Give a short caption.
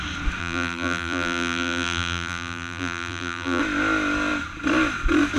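2016 Honda CRF250R's single-cylinder four-stroke engine revving up and down again and again as the dirt bike is ridden along a trail, with knocks and clatter from the bike over bumps.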